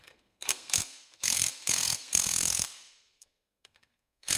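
DeWalt cordless half-inch impact wrench hammering on a tight bolt of an old tractor's transmission housing. It goes in a couple of quick blips, then three short bursts in a row, and another burst near the end, with the bolt not breaking loose.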